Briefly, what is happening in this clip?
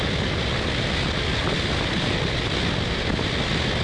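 Steady wind rush over a motorcycle-mounted camera at highway speed, mixed with the bike's engine and tyre noise.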